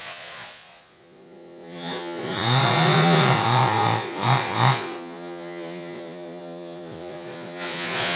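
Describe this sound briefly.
Chainsaw engine revving up in about five bursts, its pitch sliding back down to a steady idle between them.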